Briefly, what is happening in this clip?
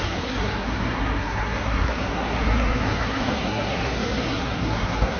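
City street traffic.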